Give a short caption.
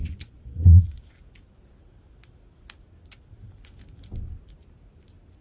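Close-up handling of a beaded bracelet on an elastic cord as it is tied and put on a wrist: a few soft, dull thumps and rubs.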